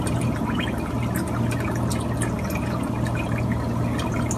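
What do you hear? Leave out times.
Water running out of a PVC return pipe into an aquaponics fish tank: steady splashing and dripping at the surface, over a steady low hum.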